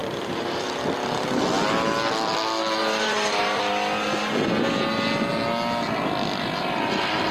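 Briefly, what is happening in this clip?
The 35cc NGH single-cylinder two-stroke petrol engine and propeller of a radio-controlled Sbach 342 aerobatic plane in flight. Its pitch rises and falls with the throttle and the plane's passes.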